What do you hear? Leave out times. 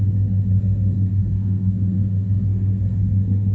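Steady low hum.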